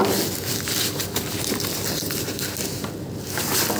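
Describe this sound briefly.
Irregular rustling, scraping and clicking of things being handled.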